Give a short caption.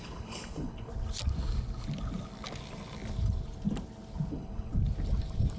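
Wind buffeting the microphone in uneven low gusts.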